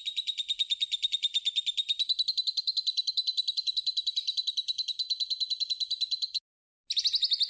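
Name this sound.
songbird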